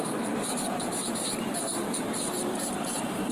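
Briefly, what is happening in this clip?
Marker pen writing on a whiteboard: a quick, irregular run of short, faint strokes as letters are formed.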